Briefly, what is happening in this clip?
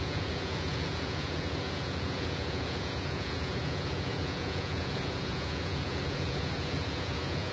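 Purse seiner's engine and deck machinery running steadily while the net is hauled: a heavy low rumble with a faint steady whine above it.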